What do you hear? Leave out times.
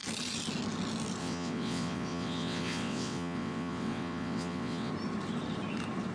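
Banana leaf being handled.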